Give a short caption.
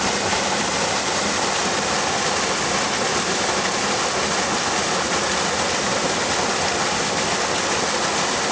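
Small creek waterfall pouring into a rock pool: a steady, unbroken rush of falling water.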